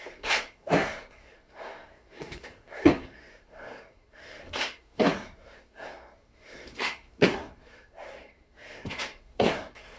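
A man breathing hard from exertion during bodyweight exercise: short, forceful breaths in quick succession, more than one a second.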